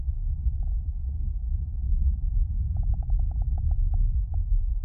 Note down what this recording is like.
The contact mics are simple self made piezos, but using TritonAudio BigAmp Piezo pre-amplifiers, which are very effective. They reveal bass frequencies that previously I had no idea were there.